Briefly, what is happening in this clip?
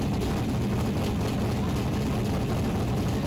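Supercharged V8 in a hot-rodded Ford Maverick running at a loud, rough, lumpy idle.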